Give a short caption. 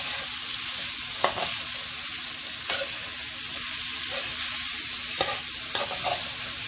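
Mixed vegetables frying in spices in a metal kadai, sizzling steadily, while a slotted metal spoon stirs them, scraping and knocking against the pan now and then.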